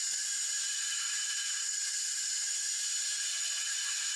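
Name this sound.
lathe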